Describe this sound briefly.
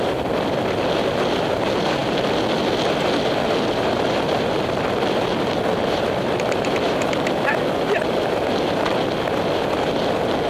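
Steady wind rush on the microphone of a rider's camera, with no breaks, from a horse moving fast.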